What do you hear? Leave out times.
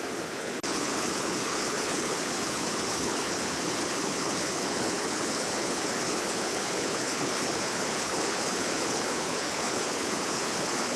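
Spring meltwater rushing through six open dam gates and spilling over the dam as whitewater, a steady, loud rush.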